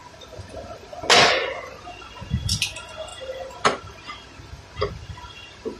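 Metal clanks and clicks from hand work on a differential: one loud clank with a short ring about a second in, then several lighter metallic taps.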